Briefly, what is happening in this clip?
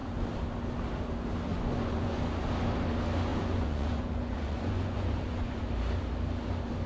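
A boat's engine running steadily with a constant hum, wind buffeting the microphone, and water rushing past.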